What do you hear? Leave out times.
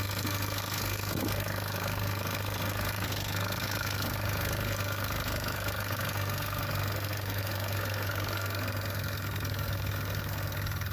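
Mamod MM1 toy steam engine running steadily, its small oscillating cylinder chuffing under a continuous steam hiss.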